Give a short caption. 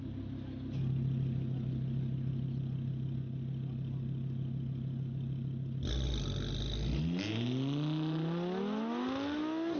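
A 650 hp BMW M3 F80 with a decatted Milltek exhaust and an Audi R8 on a drag strip start line: engines idling.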